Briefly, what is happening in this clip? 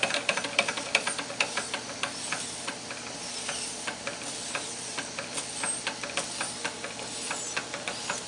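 Antique Märklin Verbund-Lok toy steam engine running under load, driving a toy carousel by a belt.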